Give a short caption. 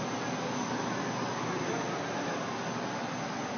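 A three-layer film blowing machine running: a steady, even machine noise from its extruders, drive motors and air blowers, with a faint high steady whine.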